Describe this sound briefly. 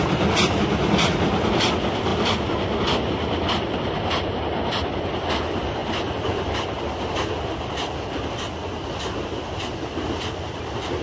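Steam locomotive running.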